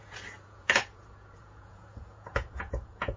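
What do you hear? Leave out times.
Clear acrylic stamp block being handled and tapped onto an ink pad to ink a rubber stamp.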